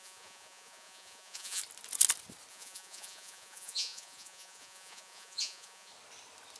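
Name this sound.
bathing birds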